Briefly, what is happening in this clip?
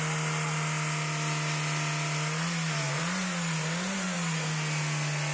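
Citroën Xsara petrol engine held at raised revs by hand on the throttle, running steadily.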